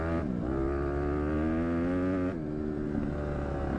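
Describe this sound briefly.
Dirt bike engine under way on a rough trail, pitch climbing as it accelerates.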